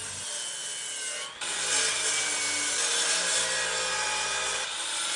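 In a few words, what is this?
miter saw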